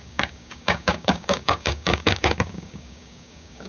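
Hard plastic toy figurines tapping against plastic blocks and a tabletop as they are moved by hand: a quick run of sharp clicks, about five a second, stopping about two and a half seconds in.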